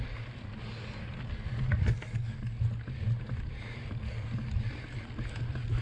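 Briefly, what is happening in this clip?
Mountain bike rolling over a rough off-road trail: a steady low rumble from the tyres and bike, broken by a few sharp knocks and rattles over bumps.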